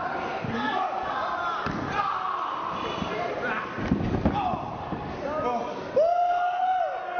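Shouting voices of a wrestling crowd and the wrestlers, with a heavy thud on the ring canvas about four seconds in and one long held yell near the end.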